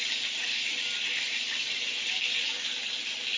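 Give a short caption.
Pieces of katla fish sizzling in hot oil in a wok, a steady crackling hiss as they are turned with a spatula.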